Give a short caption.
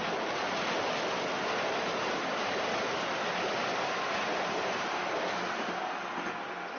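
Electric commuter train crossing a steel girder railway bridge.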